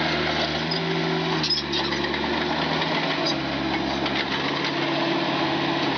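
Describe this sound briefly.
Diesel engine of a Komatsu D20P crawler bulldozer working under load.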